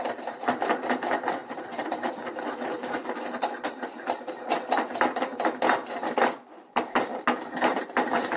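Steel C-clamp's threaded spindle being spun in by hand: a fast, continuous metallic rattling of the thread in the clamp frame, with the clamp clattering on the wooden board beneath it. It breaks off briefly about two-thirds through and stops at the end.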